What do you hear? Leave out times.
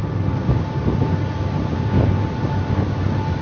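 Fast craft's engines running steadily, a low drone with a thin whine.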